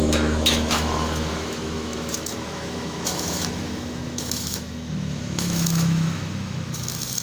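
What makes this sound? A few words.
metal clinks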